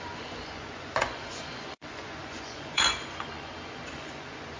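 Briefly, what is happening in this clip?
A few short knocks and clinks of hard plastic and glass on a stone countertop as frozen fruit is loaded into a hand-crank sorbet maker's plastic hopper and pushed down with its plunger.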